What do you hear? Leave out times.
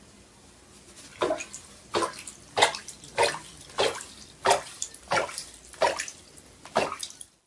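A white duck dabbling in shallow bathtub water with its bill.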